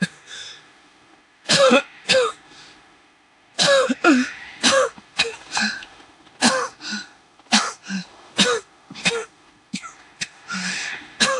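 A person coughing and clearing their throat over and over: a long run of short coughs, about one or two a second, loudest about one and a half seconds in.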